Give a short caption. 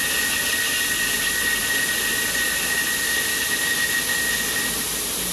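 Truck wheel being spun by an on-vehicle wheel balancer.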